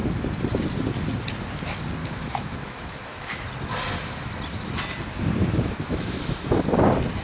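Low rumbling wind noise on the microphone of a hand-held camera. It comes in gusts, loudest at the start and again near the end, with a few faint scattered clicks.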